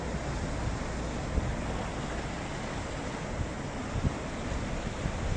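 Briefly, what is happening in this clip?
Small sea waves breaking and washing onto the shore in a steady surf hiss.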